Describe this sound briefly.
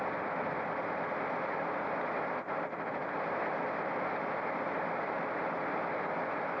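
Locomotive standing close by.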